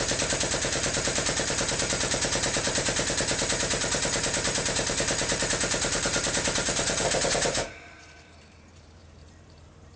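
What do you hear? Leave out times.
Pneumatic wrench hammering in a rapid, even rattle as it turns a jack screw, forcing a high-speed steel keyway broach through a cast-iron pulley on the final cutting pass.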